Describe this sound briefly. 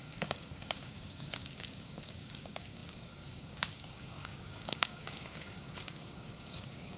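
Fire burning inside the hollow, lightning-split trunk of a tree: a steady low roar of flame drawing up the trunk, with scattered sharp crackles and pops of burning wood.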